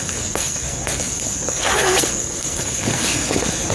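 A denim vest being taken off: its front fasteners clicking open one after another, then fabric rustling as it comes off, with a few more clicks near the end. A steady high insect chorus buzzes underneath.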